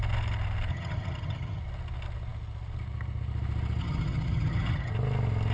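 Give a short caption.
Victory motorcycle's V-twin engine running under way, with wind noise.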